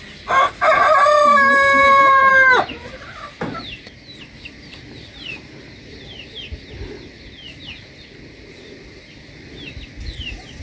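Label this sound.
rooster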